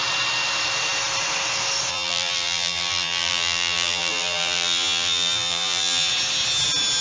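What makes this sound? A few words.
angle grinder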